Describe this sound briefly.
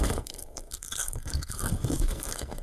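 Close-up biting and chewing of crunchy cassava chips (sea salt cassava strips): a steady run of sharp, irregular crunches, thickest in clusters as each new chip is bitten.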